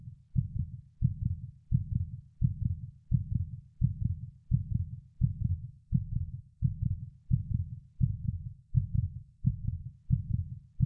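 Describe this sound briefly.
A slow, steady heartbeat pulse.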